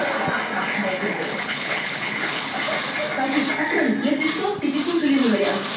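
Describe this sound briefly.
A West Highland white terrier puppy chewing a raw carrot, with short, sharp crunches scattered through.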